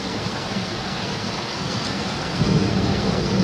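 Thunder from a night electrical storm: a low rumble swells up louder nearly two and a half seconds in, over a steady hiss of rain.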